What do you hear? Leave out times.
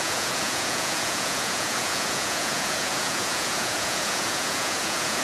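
Waterfall cascading down rock ledges into a rocky creek: a steady rush of falling water.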